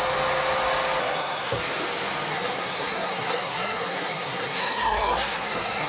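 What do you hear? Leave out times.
Bosch bagless canister vacuum cleaner running steadily with a high whine. The whine bends up and down in pitch and rushing, fluttering bursts break in several times as the open hose end is pressed onto and pulled off fluffy slippers and nylon stockings, partly blocking the suction.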